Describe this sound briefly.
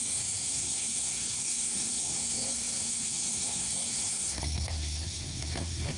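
Steady high-pitched hiss.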